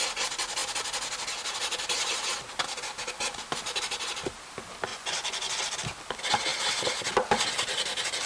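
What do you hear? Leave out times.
Charcoal scratching across paper in quick back-and-forth shading strokes, in several runs with short pauses.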